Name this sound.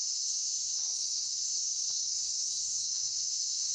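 cicada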